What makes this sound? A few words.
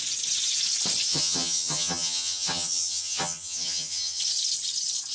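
frying pan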